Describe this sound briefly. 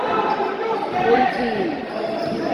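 A basketball being dribbled and bounced on an indoor court during live play, echoing in a large hall, under continual shouting voices of players and spectators.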